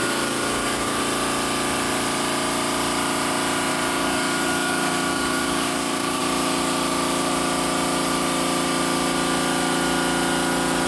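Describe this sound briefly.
Park Industries Saber 5-axis CNC bridge saw's diamond blade cutting a stone countertop slab: a loud, steady whine of several tones that starts abruptly.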